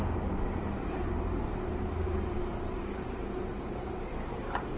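A motor vehicle's engine running steadily, fading somewhat after about two and a half seconds.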